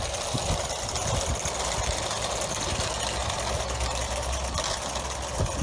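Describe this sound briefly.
Bassett-Lowke Enterprise 4-4-0 live steam model locomotive running under load with four coaches: a steady, rapid mechanical clatter of its exhaust and wheels on the rails.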